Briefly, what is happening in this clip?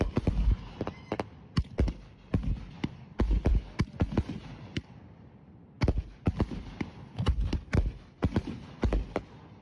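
A 50-shot consumer fireworks cake firing: a rapid, irregular string of sharp bangs and low thuds as shells launch and burst overhead.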